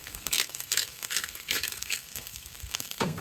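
Pepper mill grinding black peppercorns: a run of short, dry crunching cracks, about two or three a second, with a duller knock near the end.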